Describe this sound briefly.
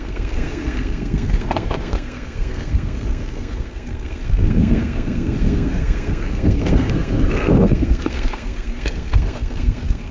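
Mountain bike riding fast down rocky dirt singletrack: wind buffets the camera microphone, the tyres crunch over dirt and stones, and the bike rattles with occasional knocks over bumps.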